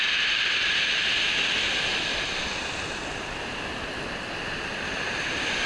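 Sea surf breaking and washing over a shingle beach, a steady hiss that fades after the opening seconds and swells again near the end as the next wave comes in.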